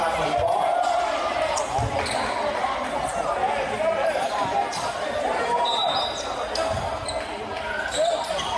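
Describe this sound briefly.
Basketball bouncing and dribbling on a hardwood gym floor, with sharp impacts throughout, over the steady chatter of a crowd in an echoing gymnasium.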